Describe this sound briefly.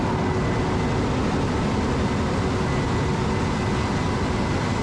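Case IH 8250 combine harvester and a Case IH Magnum tractor pulling a grain cart running at work in a corn field: a steady, loud machinery drone of engines and threshing, with a faint steady whine.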